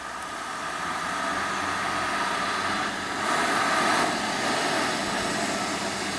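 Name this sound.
truck engine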